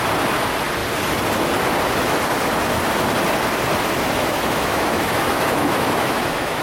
Xinwu Dist., Taoyuan City - the waves
Beach, Sound of the waves, High tide time, Zoom H2n MS+XY